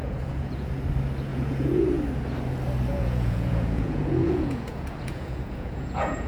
Soundscapes > Urban
Tarragona 13 May 2024 ext doves pigeons traffic
Sounds of pigeons or doves cooing, birds tweeting, distant traffic in Tarragona, Spain in 2024. Recording device: Samsung smartphone.
Tarragona, field-recording, birds, pigeons, doves, Spain, birds-cooing, distant-traffic